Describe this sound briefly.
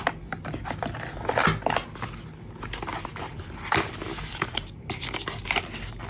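Product packaging being opened by hand: tearing and crinkling of wrapping, broken by irregular sharp clicks and knocks.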